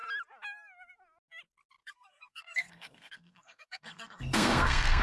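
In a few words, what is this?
canid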